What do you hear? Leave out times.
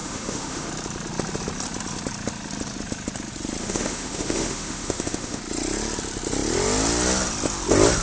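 Trials motorcycle engine running under a rider's throttle over rough ground, revving up and dropping back again and again.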